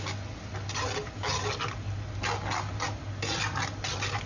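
Spatula scraping and stirring blended spice paste (onion, ginger, galangal, lemongrass, garlic and shrimp paste) as it is sautéed in a pan, in short irregular strokes about two a second, over a steady low hum.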